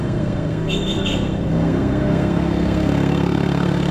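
A road vehicle's engine running steadily as it is driven, its pitch lifting slightly about two seconds in. About a second in there are three quick high beeps.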